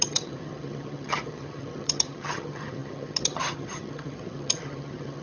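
Computer mouse button clicks, several in quick pairs, scattered at irregular intervals over a faint steady low hum.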